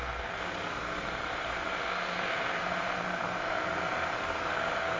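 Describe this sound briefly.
Small farm tractor's engine running steadily, working hard as it pushes snow with a front blade.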